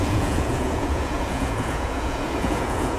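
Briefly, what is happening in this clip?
Long container freight train hauled by a Siemens ES64 electric locomotive passing at speed, with a steady clickety-clack of wheels over rail joints.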